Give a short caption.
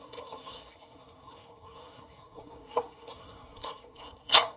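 Scraping and rubbing of hands and a tool working at a car's damaged front wing and its mounting bracket.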